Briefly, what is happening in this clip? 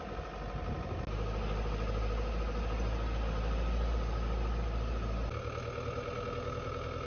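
Truck engine running steadily as it drives along a rough dirt track, heard from the open back of the truck.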